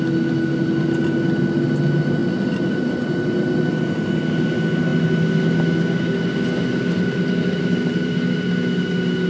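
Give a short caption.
Cabin noise of a Boeing 737-700 rolling on the ground after landing.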